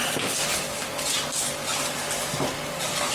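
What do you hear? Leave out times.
Paper handling: light rustles and taps of cardstock as hands hold and press a small card box.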